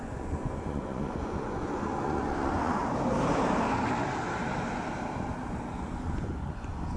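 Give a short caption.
Wind rumbling on the microphone.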